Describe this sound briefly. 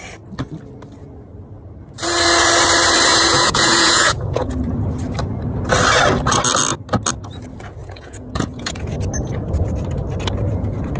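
Cordless drill driving screws into wooden boards.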